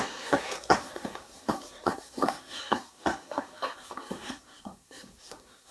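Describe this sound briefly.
Quick pencil strokes scratching on sketch paper.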